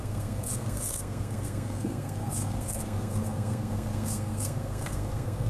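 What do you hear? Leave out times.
Hands squeezing and patting soft, moist shami kabab mixture of ground chicken and chana dal into patties: faint, soft squishes and pats at irregular intervals, over a steady low hum.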